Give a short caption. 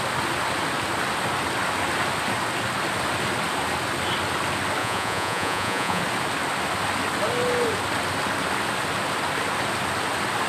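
Steady rush of a small rocky stream cascading over boulders into a pool.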